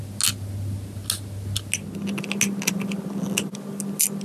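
Small plastic clicks and taps as the plastic tail of a Clementoni Robotics SlitherBot robot snake kit is handled and its small screws are put in by hand: a few sharp, irregularly spaced clicks.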